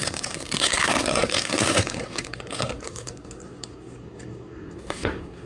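Foil Pokémon booster-pack wrapper crinkling and tearing in the hands for about three seconds, then fading, with a single sharp click about five seconds in.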